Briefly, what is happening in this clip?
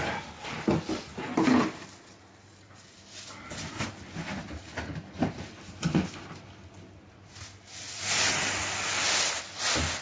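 Plastic packaging rustling and crinkling as it is handled and pulled off.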